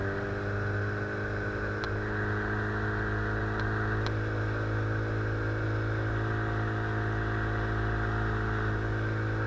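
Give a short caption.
Outboard motor pushing an inflatable boat, running at a steady speed.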